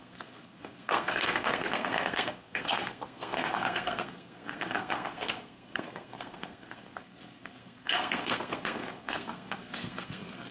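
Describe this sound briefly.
Light-up ball rattling as it rolls around the plastic track of a Catit Senses Super Roller Circuit cat toy, batted along by a cat's paws, in several short bursts with pauses between.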